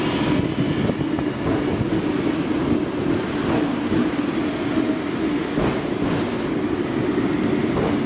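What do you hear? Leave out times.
Hong Kong double-decker electric tram running on its rails, heard from on board.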